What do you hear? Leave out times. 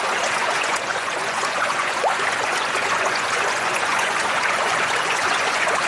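Steady splashing of a sheet waterfall pouring from a wall spout into a koi pond, with a few small splashes standing out now and then.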